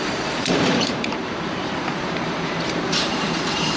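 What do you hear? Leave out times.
Gasoline running from a pump nozzle into a plastic gas can in a steady rushing flow.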